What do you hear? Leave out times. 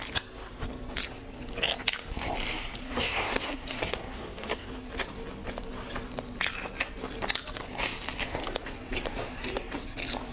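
Biting into and chewing a crusty, chocolate-filled bread loaf, picked up close by a clip-on mic: the crust crackles and crunches in quick irregular clicks, with wet mouth sounds over a steady low hum.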